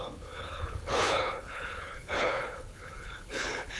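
A man breathing hard in sharp, gasping breaths, four of them about a second apart, the loudest just over a second in.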